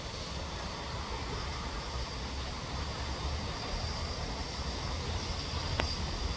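A steady, fluttering low rumble that slowly grows louder, with a faint high whine from about three and a half seconds in and a single click about five and a half seconds in.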